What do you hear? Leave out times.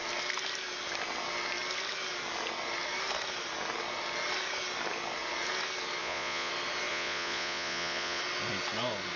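Handheld electric mixer running steadily, its beaters whisking hot heavy cream and milk chocolate in a stainless steel bowl into truffle ganache. The motor hum wavers slightly in pitch under a steady whir of churning liquid.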